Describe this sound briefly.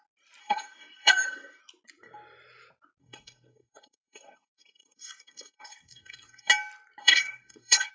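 Metal fork clinking and scraping against a ceramic plate while picking up leftover noodles.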